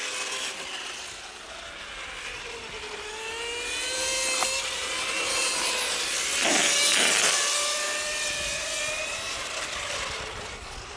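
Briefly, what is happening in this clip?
Electric minibike motors whining, several at once, their pitch rising and falling as the bikes accelerate and brake through the corners.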